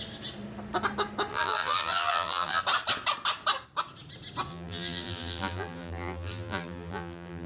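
Roosters clucking and squawking in quick bursts, loudest in the first half, then a few quieter, sparser clucks.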